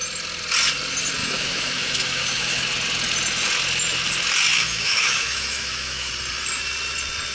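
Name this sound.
tractor engine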